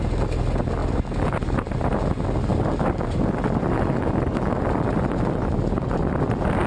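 Wind buffeting the microphone on the open deck of a fishing boat under way, over a steady low rumble from the boat and rushing water, with scattered small knocks and clatters.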